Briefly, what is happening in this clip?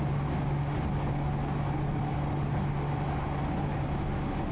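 An electric train running at speed, heard from inside a carriage: a steady rush of running noise from the wheels and rails.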